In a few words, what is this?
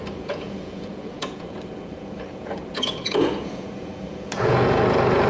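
scroll saw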